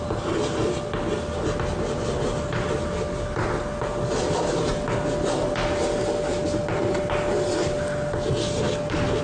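Chalk writing on a chalkboard: irregular taps and short scratchy strokes as letters are formed, over a faint steady hum.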